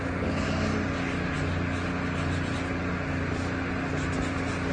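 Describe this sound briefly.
Felt-tip marker drawing on paper, faint scratchy strokes over a steady low room hum.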